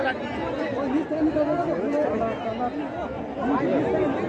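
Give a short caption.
Crowd chatter: many voices talking and calling out over one another at once.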